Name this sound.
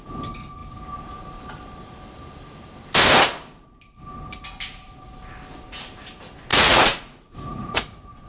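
rifle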